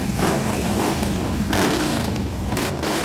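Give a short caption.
Several Harley-Davidson bagger motorcycles with V-twin engines rumbling as they ride slowly past in a line, throttles opening and closing as they move off.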